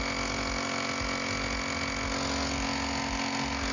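Xiaomi 1S portable electric air compressor running steadily, pumping air freely out of its hose with no tyre attached: an even mechanical drone with a constant hum.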